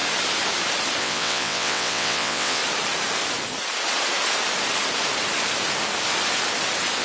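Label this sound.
noise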